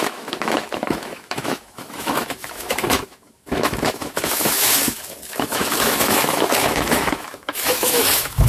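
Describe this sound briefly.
Plastic and foil pouches crinkling in irregular bursts as they are handled and filled by hand with dried tea leaves, which rustle and crackle as they go in.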